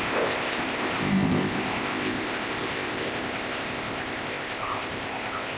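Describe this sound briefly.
Steady rain falling on a rooftop garden's leaves and surfaces, an even hiss.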